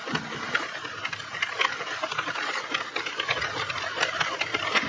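Sentro circular knitting machine being hand-cranked, its plastic needles clicking and rattling rapidly and continuously as they pass the yarn carrier.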